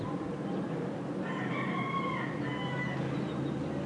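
A rooster crowing once, a call of about two seconds starting about one and a half seconds in, over a steady low hum.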